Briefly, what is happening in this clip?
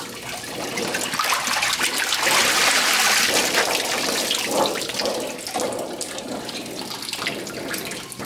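Water sloshing and splashing in a hydrographic dipping tank as a dipped helmet is worked through the water and lifted out.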